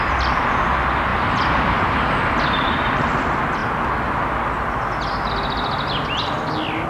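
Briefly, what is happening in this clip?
Woodland ambience: small birds chirping and calling in short, scattered notes over a steady rushing hiss.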